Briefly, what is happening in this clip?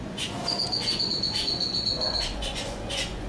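A flock of birds in a tree clamouring.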